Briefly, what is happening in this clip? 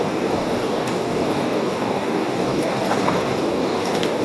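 Creek water flowing steadily.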